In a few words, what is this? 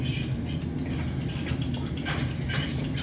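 paper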